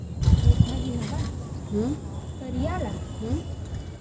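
A person's voice, indistinct, in short phrases that rise and fall in pitch. A few low thumps come about half a second in.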